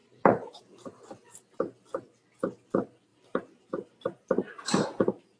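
Kitchen knife chopping on a cutting board: a run of sharp knocks, two to three a second, with a short scrape about four and a half seconds in.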